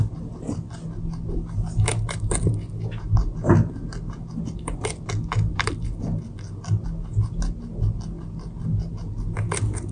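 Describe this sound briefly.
A rabbit gnawing and chewing raw carrot close to the microphone.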